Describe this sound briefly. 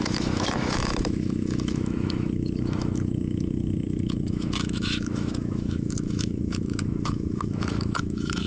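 Steady low rumble with scattered sharp clicks and scrapes from a landing net and a lip-grip fish-holding tool being handled in a small boat.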